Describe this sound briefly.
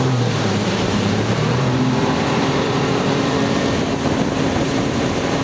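Speedboat engine running at speed, a steady low drone whose pitch wavers slightly, over the hiss of spray rushing along the hull.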